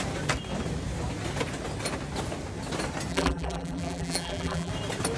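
Factory floor noise: a steady low machinery rumble with scattered sharp clanks and knocks from engines and fixtures being handled at a packing line.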